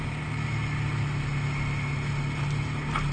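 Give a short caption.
Quad bike (ATV) engine running steadily while riding a dirt track.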